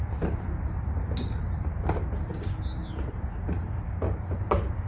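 Scattered light clicks and knocks of plastic and metal parts as a motorcycle mirror with a built-in turn signal and its wiring are worked out through the fairing, over a steady low hum.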